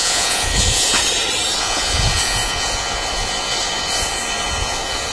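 Gas brazing torch flame hissing steadily, with a few low rumbles.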